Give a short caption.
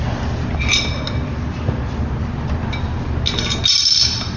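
Metal clinks of a brass hose fitting being turned by hand onto a chrome angle valve.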